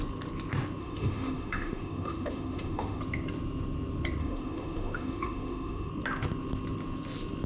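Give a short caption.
Steady electrical hum under kitchen handling sounds.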